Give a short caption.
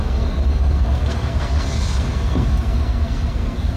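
Steady low outdoor rumble with a faint hum, the background of a parking lot.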